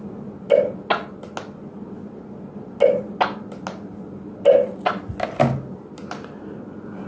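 Sharp clicks in three quick groups of three or four, as the wireless intercom's talk button is keyed and the nearby radios respond, over a faint steady hum.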